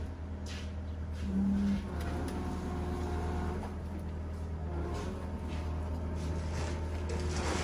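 John Deere compact track loader's diesel engine running steadily as the machine creeps forward on its rubber tracks carrying a loaded tote, with a brief louder tone about one and a half seconds in.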